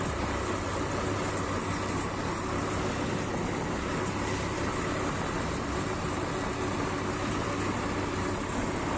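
Swaraj 855 tractor's three-cylinder diesel engine running steadily while the tractor drives along a road, heard from the driver's seat.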